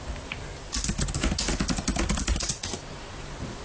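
Typing on a computer keyboard: a quick run of keystrokes starting about a second in and stopping about two seconds later.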